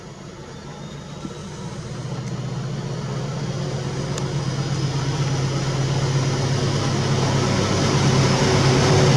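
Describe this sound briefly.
SM42 diesel-electric locomotive approaching and passing at speed.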